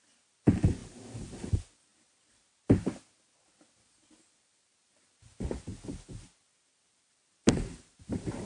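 Plastic bottle thudding down on the surface right beside the camera in repeated bottle flips: four landings, each a loud thud followed by short knocking bounces, the last starting with a sharp hit.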